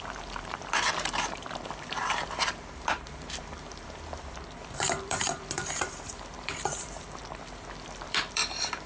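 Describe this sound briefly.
Metal ladle stirring a thick stew in a stainless steel pot, with irregular sharp clinks and scrapes of metal on metal over a steady low hum.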